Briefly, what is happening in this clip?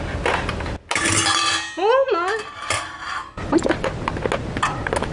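Metal hand-mixer beaters clinking against a stainless steel bowl and clicking into the mixer's sockets.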